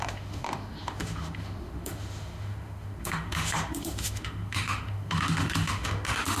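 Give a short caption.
Computer keyboard keys clicking: scattered single keystrokes.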